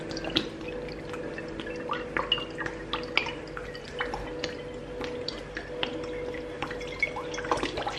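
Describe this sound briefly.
Water poured from a plastic bottle onto grated coconut in a plastic basin, trickling and dripping in irregular splashes, as water is added to the coconut to press out coconut milk. A faint steady hum sits underneath.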